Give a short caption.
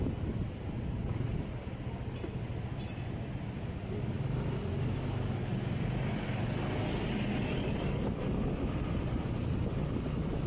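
A motor vehicle engine running steadily under way, over the general rumble of street traffic.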